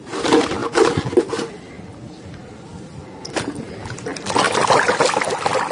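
Water sloshing and splashing in a plastic tub as hands swish muddy plastic toys around, with a short burst of handling noise near the start and heavier splashing from about halfway on.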